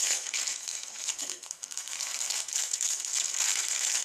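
Paper and thin card rustling and crinkling as hands handle a kraft paper bag, a tea-box flap and small paper cards; a dense crackle of many small clicks.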